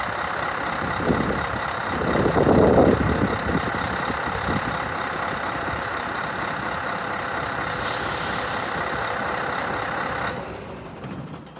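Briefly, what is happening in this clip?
Scania R164 truck's 16-litre V8 diesel running steadily as the truck manoeuvres slowly.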